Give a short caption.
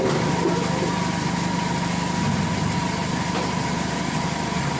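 Daihatsu Copen's electro-hydraulic roof pump whining down and stopping as the folding hardtop finishes closing. After it, a steady hum is left with a few sharp clicks.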